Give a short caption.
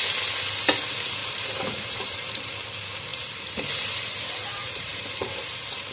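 Sliced nendran plantains sizzling in hot ghee as they are spooned into the pan.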